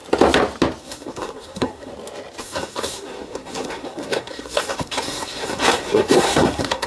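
Hands handling a cardboard motherboard box: a few sharp knocks as it is set down and turned, then cardboard rubbing and sliding as the lid is lifted open near the end.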